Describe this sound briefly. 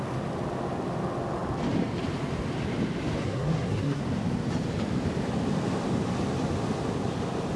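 Ocean surf breaking on a sandy beach: a steady low rumble of waves.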